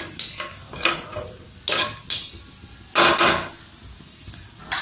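Wooden spatula stirring and scraping whole spices in hot oil in a nonstick frying pan, in short irregular strokes, with two louder knocks about three seconds in.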